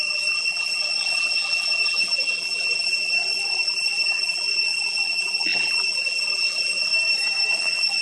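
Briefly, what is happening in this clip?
A steady, high-pitched insect drone holding two even pitches, one above the other, without a break.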